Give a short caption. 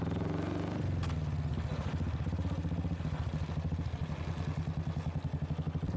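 Royal Enfield Classic 350's single-cylinder engine running through an aftermarket King Cobra silencer, a loud, deep exhaust note while the bike is ridden, its pitch shifting several times as it changes speed.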